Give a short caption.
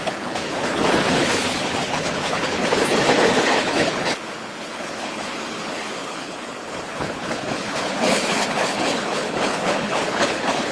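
Freight cars rolling past at close range: a continuous rumble and rattle of steel wheels on rail.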